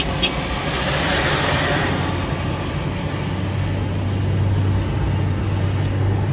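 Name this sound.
car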